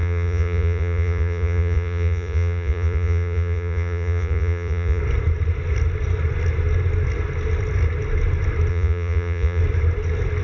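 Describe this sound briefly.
Wind buffeting the microphone of a handlebar-mounted camera on a moving road bicycle: a steady, loud, low rumble, mixed with the tyres rolling on asphalt.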